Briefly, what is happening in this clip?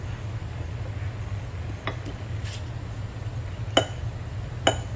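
Clear glass mug and glass dish clinking lightly as they are handled.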